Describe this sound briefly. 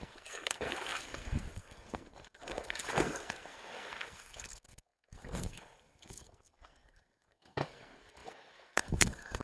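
Water splashing and sloshing in a shallow stream, broken by several sharp splashes.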